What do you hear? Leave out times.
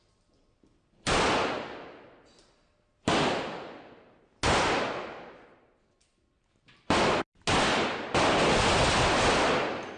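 9mm pistol gunfire on a covered range.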